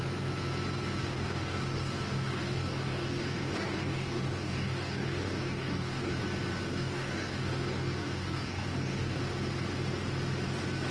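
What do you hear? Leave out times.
YCM NXV 560A CNC vertical machining center running under power, a steady mechanical hum with a faint high whine and a few light clicks.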